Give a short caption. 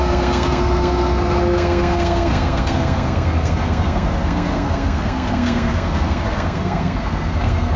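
City bus driving, heard from the front of the cabin: a low engine and drivetrain drone with a steady whine and light rattles and clicks.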